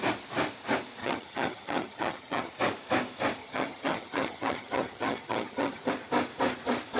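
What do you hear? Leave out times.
Southern Railway N15 'King Arthur' class steam locomotive 30777 pulling away with its train, its exhaust beating in a steady, even rhythm over the hiss of steam from the open cylinder drain cocks.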